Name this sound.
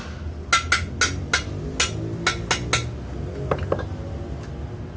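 hammer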